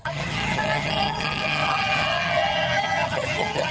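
Small motorcycle engine of a sidecar tricycle running as it drives along, with voices calling out over it. The engine comes in a moment after the start.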